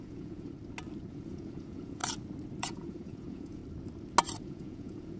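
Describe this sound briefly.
Metal spoon clinking and scraping on a stainless steel platter as rice is spooned and spread on it.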